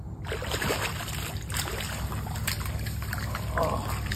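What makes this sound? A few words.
fish splashing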